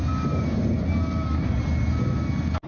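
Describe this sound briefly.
Wheel loader's diesel engine running loud.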